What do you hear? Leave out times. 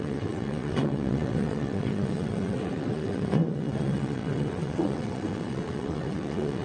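Steady engine drone of a vehicle ferry and the cars and scooters driving across its deck, with a few sharp clanks now and then.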